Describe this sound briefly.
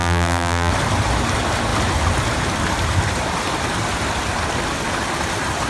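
Creek water rushing over a small rocky cascade, a steady hiss-like flow.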